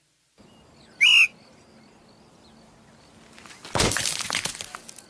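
A short whistle-like call rising in pitch about half a second in, then a single loud thud about three and a half seconds in that dies away over a second, with faint bird-like chirps in the background.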